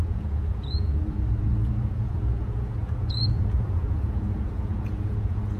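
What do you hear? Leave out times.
Steady low rumble with a faint hum underneath.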